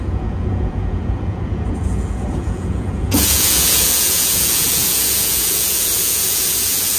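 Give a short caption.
Low steady rumble of the Sunrise Express sleeper train running.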